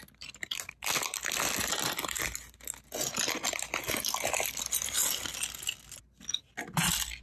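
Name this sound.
plastic bag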